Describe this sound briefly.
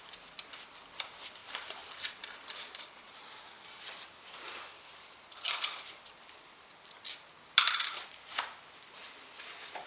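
Irregular small metallic clicks, taps and scrapes of bolts and spacers being fitted by hand to a plastic radiator cooling fan and water pump pulley.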